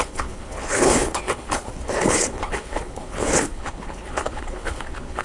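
Close-up eating sounds: three slurps of instant ramen noodles and broth about a second apart, with chewing and light clicks in between.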